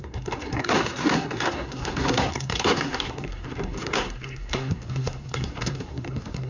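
Clear plastic packaging crinkling and rustling as it is cut and pulled apart by hand, with irregular sharp crackles every half second or so.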